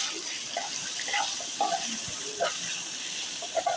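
Hot oil sizzling steadily in a frying pan as onions, curry leaves and chilli powder fry in it for a tadka (baghar), with a spoon stirring.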